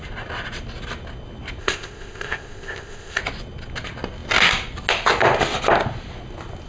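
Hands handling a white foam cup with a snap-on lid on a tiled floor: light rubbing and scraping, then three sharp clicks about five to six seconds in.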